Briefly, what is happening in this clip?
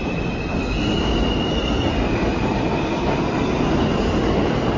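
New York City Subway R160 trains: one pulls out and runs off.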